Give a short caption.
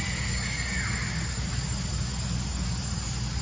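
Steady high-pitched insect trill over a low outdoor hum, with a few faint short animal calls scattered through it.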